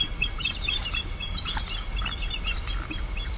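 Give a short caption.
Bald eagles calling in rapid runs of high, chittering notes.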